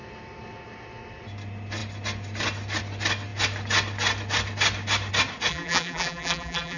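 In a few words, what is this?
box grater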